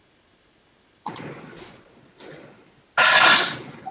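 Two quick computer mouse clicks about a second in, followed by faint handling noise. Near the end comes a short, louder breathy rush of noise into the microphone that fades over under a second.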